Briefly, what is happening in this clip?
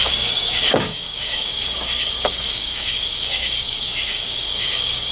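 Insects trilling steadily at a high pitch with a faint regular pulse.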